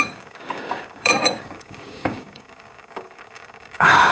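Open-end spanner working the nut on a tractor's hydraulic steering cylinder: several sharp metal clinks with a short ring, spread out over the seconds. A short, loud exhale of effort comes near the end.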